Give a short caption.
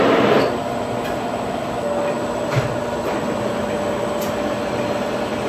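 Large metal lathe running with an alloy wheel spinning in its chuck.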